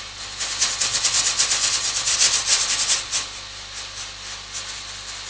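Paintbrush scrubbing oil paint on a painting board in rapid back-and-forth strokes, blending the black background. It starts about half a second in, runs until just past the middle, then thins to a few faint strokes.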